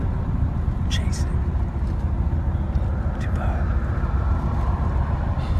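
A low, steady background rumble with a few faint, short clicks.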